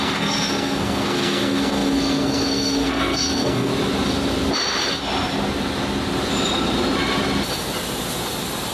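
Steady factory machinery running in a bearing plant, with a low hum that cuts off about three quarters of the way through. Brief high metallic rings and clinks from steel bearing rings sound over it, with one sharper clink about halfway.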